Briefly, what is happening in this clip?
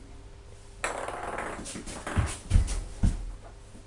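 Scattered dull thumps and rustling from a child moving about and jumping on foam floor mats.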